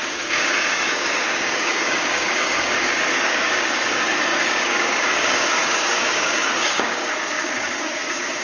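CNC plasma cutter cutting steel plate: a steady, loud hiss of the arc and air jet. Near the end there is a short click, after which the hiss carries on slightly quieter.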